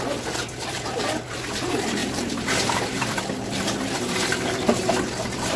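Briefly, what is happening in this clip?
Kitchen tap running into the sink while dishes are washed by hand, with water splashing and dishes and utensils clinking.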